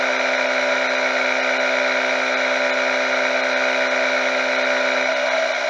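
CNC mill face-milling a metal block under flood coolant: a steady cutting whine over the hiss of coolant spray, the whine dropping out shortly before the end as the cutter passes off the cut.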